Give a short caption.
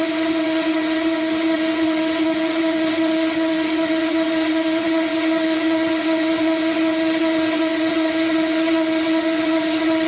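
Milling machine's spindle and end mill cutting metal, running with a steady high-pitched whine.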